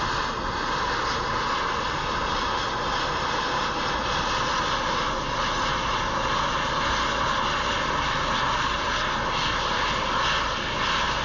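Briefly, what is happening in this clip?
Eurocopter EC135 P2+ helicopter running on the ground before takeoff: its twin Pratt & Whitney PW206B2 turboshaft engines whine steadily under the rush of the turning rotor.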